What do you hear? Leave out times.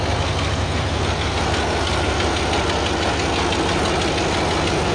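Ford F-350's Power Stroke turbo-diesel V8 idling steadily with an even clatter. The truck has an exhaust leak, and the owner says it may need a new engine.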